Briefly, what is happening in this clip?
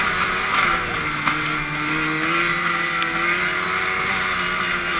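Snowmobile engine running while under way.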